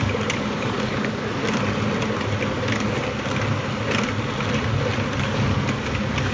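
H0-scale model tank wagons rolling along the track: a steady low hum of small metal wheels on rail, with scattered irregular clicks.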